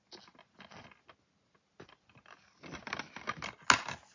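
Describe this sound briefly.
Plastic DVD case being handled and shut: light clicks and rustling that grow busier.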